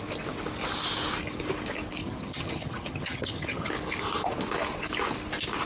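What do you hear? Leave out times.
Several people eating fried pork pinakupsan and rice with their hands: close-miked chewing and biting, with many small crunches and mouth clicks scattered throughout.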